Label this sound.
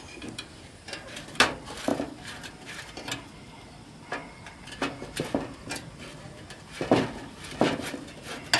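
rooster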